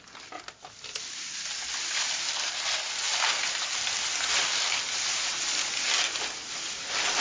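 Shredded plastic Easter grass crinkling and rustling as handfuls are pulled out and fluffed by hand. The crackle is light at first and turns dense and steady about a second in.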